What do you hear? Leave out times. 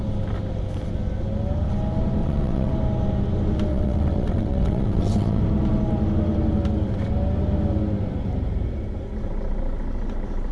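Mercedes-Benz Citaro facelift city bus standing at a stop with its engine running, a steady low rumble.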